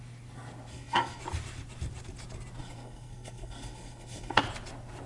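Black marker scratching on paper in short strokes as a drawing's outline is traced, over a steady low hum. Two sharp taps stand out, about a second in and again some three seconds later.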